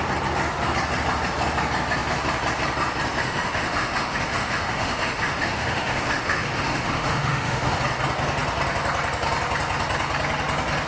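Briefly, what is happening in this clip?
A 2004 Harley-Davidson Road King Custom's Twin Cam 88 V-twin, fitted with a Vance & Hines aftermarket exhaust, idling steadily just after being started.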